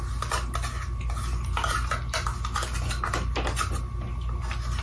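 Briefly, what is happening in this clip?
A spoon clicking and scraping in a small clear plastic cup while eating, with light chewing, in scattered short clicks over a steady low hum.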